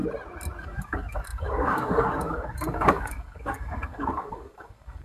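Spinning reel being cranked to bring in a hooked fish on a bent jigging rod: faint, irregular clicking and rattling over a soft whir, dying away near the end.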